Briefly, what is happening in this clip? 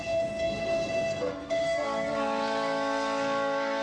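Tugboat whistles blowing.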